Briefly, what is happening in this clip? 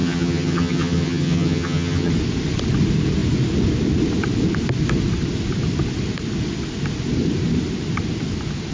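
Thunder rumbling after a lightning flash.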